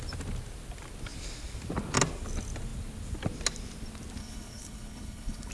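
Electric trolling motor on a boat humming steadily from about three and a half seconds in, moving the boat into position. Before it comes low wind and handling rumble on the camera mic, with a few knocks, the loudest a sharp knock in the middle.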